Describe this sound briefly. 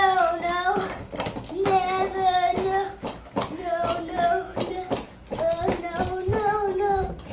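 A child singing a tune in short phrases of held notes without clear words, with small knocks of toys.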